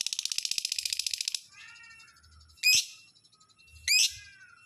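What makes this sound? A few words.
lovebird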